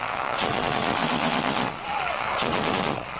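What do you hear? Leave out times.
M2 Browning 12.7 mm (.50-calibre) heavy machine gun firing in many short bursts with brief pauses between them.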